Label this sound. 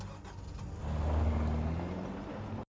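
car engine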